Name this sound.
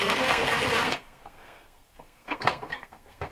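cordless drill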